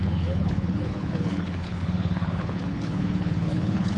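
An engine running steadily nearby, a low, even rumble with a fast flutter.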